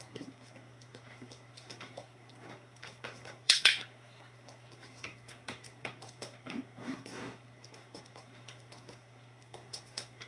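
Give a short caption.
Small taps and clicks of a Shetland sheepdog's paws on a small box and treats passed from hand during a shaping session, over a low steady hum.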